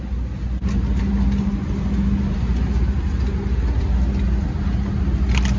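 Engine of heavy machinery running steadily, a low drone with a constant hum that gets louder about a second in. A couple of light metallic clicks near the end.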